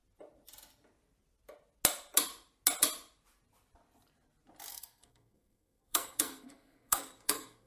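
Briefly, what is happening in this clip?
Sharp clicks and knocks of hard objects being handled, about a dozen in all, coming in quick clusters of four with quiet gaps between.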